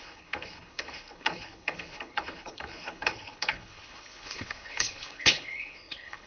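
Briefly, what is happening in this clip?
Scattered knocks, taps and handling noise as hands and a handheld camera move over the wooden beam and steel mounting plate of a home-made wall-mounted tire changer.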